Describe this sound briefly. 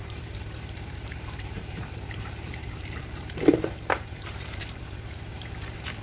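Plastic cling wrap being handled and smoothed over a glass bowl: light crinkling with a few sharp clicks.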